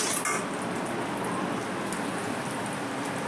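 A steel spatula scrapes and stirs a stainless steel kadhai of cooking syrup in a few quick strokes, ending in one sharp metal knock against the pan about half a second in. A steady faint hiss follows.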